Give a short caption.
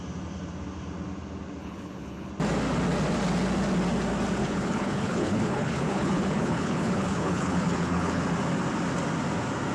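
Steady drone of running machinery with a low hum.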